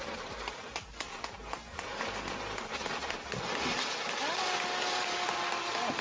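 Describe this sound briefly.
Ground spinner fireworks (chakri) burning.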